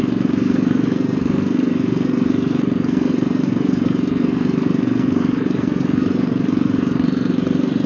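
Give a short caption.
Boat engine of a small outrigger boat running steadily.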